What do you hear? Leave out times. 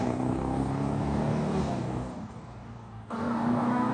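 2022 Dodge Durango SRT's 6.4-litre Hemi V8 on its stock exhaust making full-throttle launches. The revs climb hard, and upshifts drop the pitch several times as it pulls away.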